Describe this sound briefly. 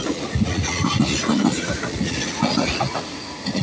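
Double-deck Transilien commuter train passing close by, its wheels clattering in a rapid run of heavy thumps with rumble.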